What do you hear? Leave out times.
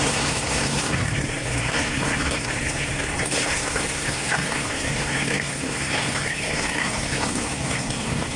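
Frog pieces sizzling in hot oil in a wok as they stir-fry with chili, onion and spring onion.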